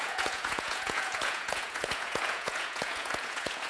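A group of people applauding, many hands clapping together, the applause gradually dying down.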